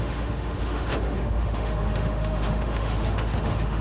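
JCB backhoe loader's diesel engine running steadily with a heavy low rumble, broken by a few sharp knocks.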